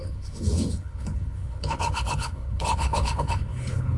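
A scratch card's silver scratch-off coating being scratched away in quick, rapid strokes, faint, with two short runs of scratching around the middle.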